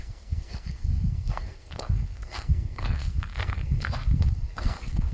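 A person's footsteps at a walking pace over gravel and grass: a run of irregular soft thuds with sharper crunches among them.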